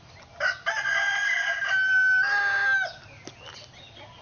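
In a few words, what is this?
rooster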